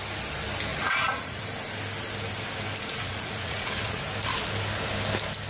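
Hot oil sizzling in a steel wok as fried breaded nuggets are scooped out with a wire skimmer, the sizzle loudest at first and fading. Metal skimmer and slotted spoon clink and scrape against the wok a couple of times, over a steady low hum.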